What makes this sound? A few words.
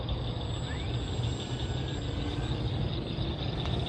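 RC glider motor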